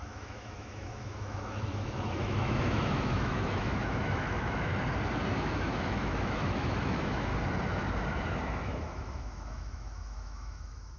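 Electric passenger train passing close by at speed: its rush builds over about three seconds, holds loud and steady for about six, then falls away quickly about nine seconds in.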